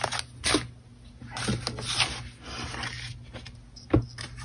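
Paper and cardstock pieces being handled: a few short rustles and scrapes as panels slide over each other on the cutting mat, then a light tap about four seconds in.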